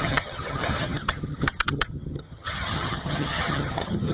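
Cordless drill driving a small screw through a piece of PVC pipe into a wood strip. It runs in two short bursts, with a few sharp clicks between them.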